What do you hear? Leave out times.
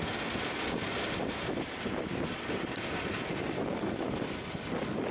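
Wind buffeting the microphone on the deck of a moving ferry, in uneven gusts, over the steady run of the ferry's engine.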